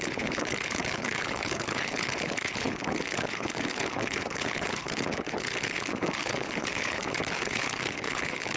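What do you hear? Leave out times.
Steady rushing wind noise on the microphone of a camera mounted on a track bike riding at about 21 to 24 mph, mixed with the hum of tyres rolling on the velodrome's concrete.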